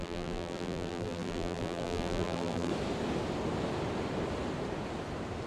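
Ocean surf: a steady wash of breaking waves, swelling a little in the middle and easing slightly toward the end.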